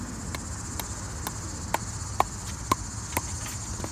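A plastic pickleball bouncing again and again on the edge of a pickleball paddle: a sharp tick about twice a second at an even pace. A steady high insect chorus of crickets or similar runs underneath.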